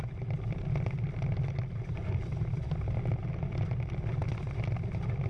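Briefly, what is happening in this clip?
Water rushing along the hulls of a Prindle 16 catamaran under sail, with wind buffeting the GoPro's microphone: a steady low rumble.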